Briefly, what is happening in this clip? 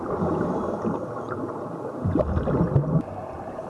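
Underwater sound of scuba regulator breathing: rumbling surges of exhaled bubbles and short hissing inhalations, over a steady hum.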